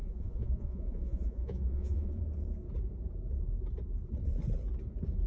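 A car's engine and tyre noise heard from inside the cabin as it drives slowly: a steady low rumble, with a few faint clicks.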